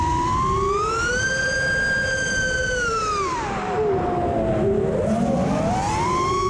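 Brushless motors of a 5S FPV racing quad whining over wind rush, recorded by its onboard camera. The pitch rises about half a second in, drops sharply around the middle as the throttle comes off, then climbs again near the end.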